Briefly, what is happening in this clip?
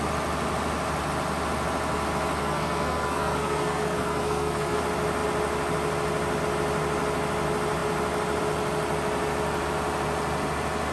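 Gardner 6LXB straight-six diesel engine of a 100 kVA generating set running at a steady speed, heard close up. The engine's low hum has a constant steady tone over it.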